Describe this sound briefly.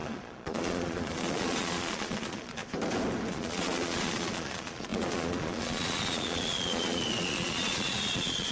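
Category 3 combination Roman candle firework cake firing a rapid barrage of shots and crackling star bursts.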